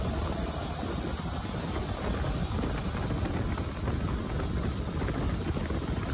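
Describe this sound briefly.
Old military jeep driving on a gravel road.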